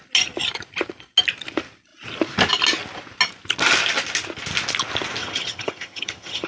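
Metal spoon clinking and scraping against a ceramic plate of vegetables in broth, in scattered light taps.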